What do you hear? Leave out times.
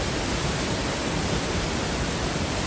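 Glacier meltwater of Trümmelbach Falls rushing and falling through a narrow rock gorge: a steady, deep rush of water with no let-up.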